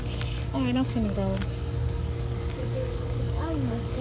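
Short stretches of indistinct talking in a high, childlike voice, about half a second in and again near the end, over a steady hum and a low rumble.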